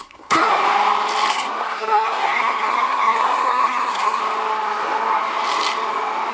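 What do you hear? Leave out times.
A few light clicks and taps as dried red chillies are dropped into the blending beaker.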